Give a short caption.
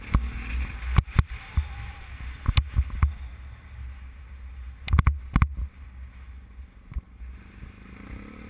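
BMW F800GS parallel-twin engine running and revving up and down on a rough dirt track, under wind buffeting on a helmet-mounted microphone. Frequent knocks and rattles come from the bike and rider jolting over stones and ruts.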